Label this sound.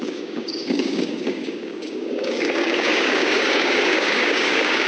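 tennis ball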